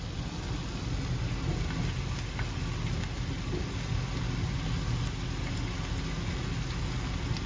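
Sweet peppers and oyster mushrooms sizzling steadily on a hot griddle pan, over a steady low hum.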